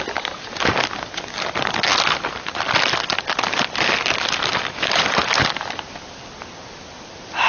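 Plastic Ziploc bag crinkling and rustling as a beer can is handled and pulled out of it, with one louder crinkle about one and a half seconds in. The handling stops about five and a half seconds in.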